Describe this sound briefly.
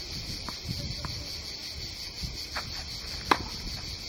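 Tennis ball struck by a racket on a serve.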